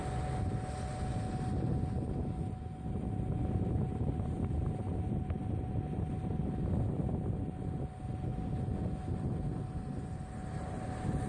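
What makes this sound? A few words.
snow groomer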